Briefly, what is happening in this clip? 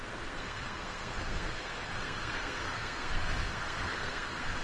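Whitewater rushing and splashing close around a kayak going over a small rocky drop, with several louder splashing surges and low buffeting thumps on the microphone.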